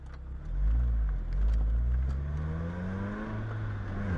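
Lotus Elise's four-cylinder engine (Toyota 2ZZ-GE) pulling the car along from low speed with the top off, its pitch rising steadily for a couple of seconds, dipping briefly near the end and then climbing again.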